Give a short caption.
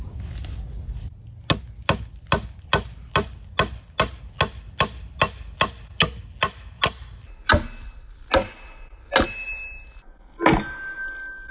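A hatchet used as a hammer, knocking on a wooden shelter-frame pole.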